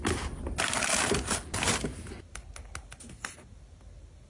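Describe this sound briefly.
Close-up handling of plastic skincare packaging: dense rustling and crinkling as sheet-mask sachets are pulled out and shuffled.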